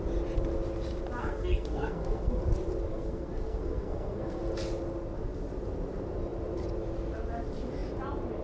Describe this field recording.
atmosphere of Augsburger Stadtmarkt